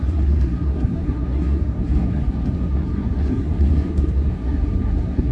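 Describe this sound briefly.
Cabin running noise of a Comeng electric suburban train on the move.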